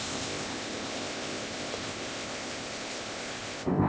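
Steady rushing roar of a volcanic lahar flood, a torrent of mud, water and rock pouring down a riverbed. Near the end it cuts abruptly to a louder, deeper rush.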